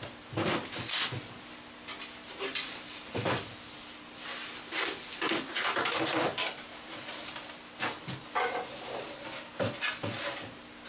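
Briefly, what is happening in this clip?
Knocks, clunks and clicks from a Kaypro II portable computer being handled.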